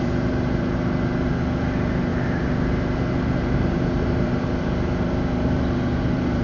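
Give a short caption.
New York City R46 subway train arriving.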